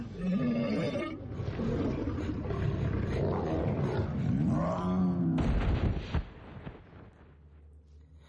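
A loud animal-like roar with a wavering pitch, ending in a brief deep rumble about six seconds in.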